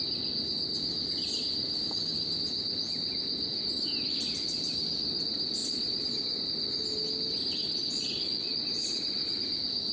Parque da Cantareira - Núcleo do Engordador - Trilha da Mountain Bike - ii
register of activity in the park